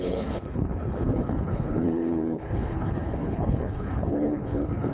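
2019 KTM EXC 300 two-stroke dirt bike engine running under throttle while riding, its note swelling and falling as the rider works the throttle, with rev peaks about two seconds in and again near the end over a constant rushing noise.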